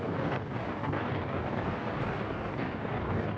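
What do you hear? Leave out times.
Wind buffeting the microphone held out of the open window of a moving Rhaetian Railway train, over the steady running noise of the coaches on the track.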